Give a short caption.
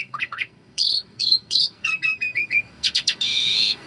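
Asian pied starling (jalak suren) chattering nonstop in a loud, varied run of whistles, rising and falling slurs, clicks and rapid trills.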